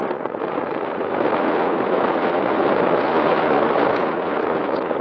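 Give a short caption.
Steady rushing wind and airflow noise on the onboard camera microphone of an E-flite Timber RC plane in low flight.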